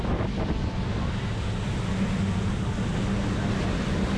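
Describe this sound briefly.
Motorboat engine running steadily at cruising speed, a constant low hum, with water rushing along the hull and wind buffeting the microphone.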